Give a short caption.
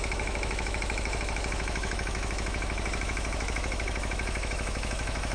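Mahindra Yuvraj 215 mini tractor's single-cylinder diesel engine running steadily under load while driving a rotavator through the soil.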